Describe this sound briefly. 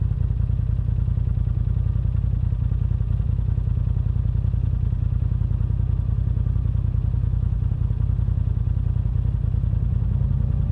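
Off-road vehicle running while riding over sand, a steady low rumble throughout.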